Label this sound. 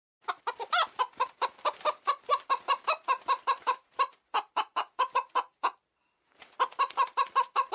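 chicken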